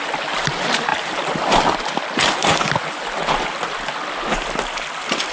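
Trout stream water running, with irregular close splashes and sloshing in the water.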